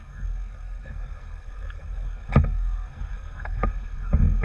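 Boat under way: a steady low rumble of the motor and water on the hull, with several sharp knocks, the loudest about halfway through and a few more near the end.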